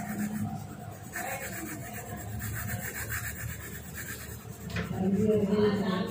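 Coloured pencil shading on paper: a faint, steady scratchy rubbing of the pencil lead back and forth. Near the end a louder, briefly pitched sound rises over it.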